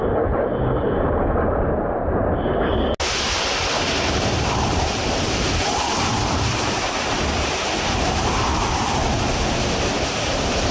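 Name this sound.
hurricane wind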